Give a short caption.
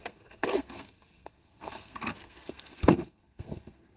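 Knocks, clicks and scrapes of a hard plastic weatherproof enclosure being handled, closed and set down on stones.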